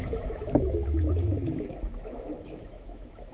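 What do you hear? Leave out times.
Muffled underwater sound heard through a GoPro Hero2's sealed housing.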